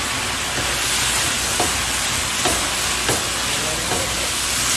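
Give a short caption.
Food sizzling steadily in a hot pan, with a few light clicks scattered through.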